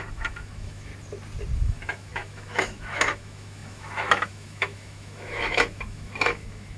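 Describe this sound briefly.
A Perplexus Rebel 3D maze ball being turned in the hands: the small ball inside clicks and rattles irregularly along the plastic track.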